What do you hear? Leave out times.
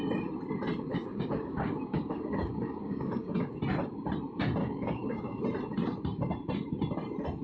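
A freight train's wagons rolling past close by: a steady rumble of steel wheels on rail, with quick, irregular clicking and clacking as the wheels pass over rail joints.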